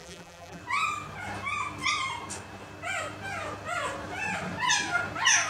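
Baby macaque giving a run of short, high-pitched squeaky calls, many falling in pitch, starting about half a second in.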